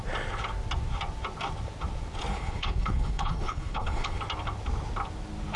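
Light, irregular metallic clicks and ticks as a steel oil-pan drain bolt is turned out by hand, over a low rumble, with one louder knock near the end.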